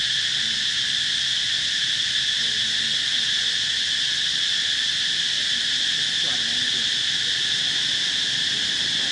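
Steady, high-pitched drone of a chorus of insects that runs unbroken throughout.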